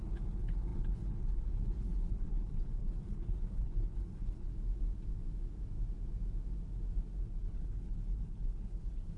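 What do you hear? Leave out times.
Steady low road and tyre rumble heard inside the cabin of a BMW 740Le iPerformance plug-in hybrid sedan driving at city speeds, with a few faint ticks about a quarter and half way through.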